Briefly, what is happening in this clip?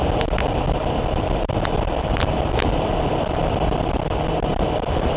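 Sport motorcycle riding at speed, heard from on the bike: a steady rush of wind on the microphone over the engine's drone, with scattered small knocks and clicks.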